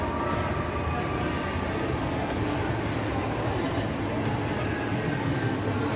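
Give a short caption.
Escalator running with a steady mechanical rumble, mixed with the indistinct chatter of people around it.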